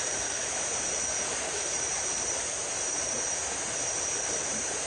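Steady, high-pitched chorus of insects calling at dusk, a continuous buzz with no breaks. It is the evening insect call that is taken as the sign that it is six o'clock.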